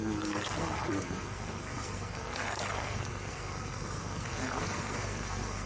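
A houseboat moving across open lake water: a steady low hum with water washing, and short splashy sounds about a half, two and a half and four and a half seconds in.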